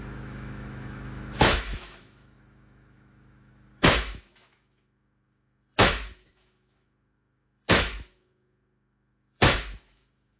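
Six shots from a BinTac BW S45 .45-calibre big-bore air rifle with a 20-inch barrel, fired with 220-grain pellets, each a sharp crack with a short ringing tail, about two seconds apart.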